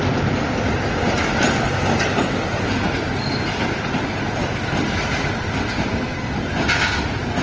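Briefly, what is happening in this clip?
A diesel-hauled passenger train rolling slowly away, its coach wheels giving occasional clacks over rail joints over a steady rumble and a low drone.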